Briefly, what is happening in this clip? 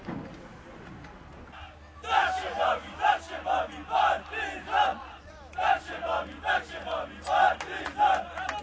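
A football team's players chanting together in a victory huddle.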